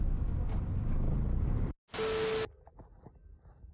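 Steady low rumble of vehicle and road noise that cuts off abruptly. After a moment's gap comes a brief, loud burst of hiss with a steady mid tone, then only faint scattered clicks.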